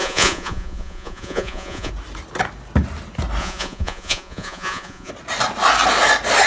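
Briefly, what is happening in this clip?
Cardboard packaging of a computer mouse being handled and opened: cardboard rubbing and sliding, with scattered sharp clicks and knocks.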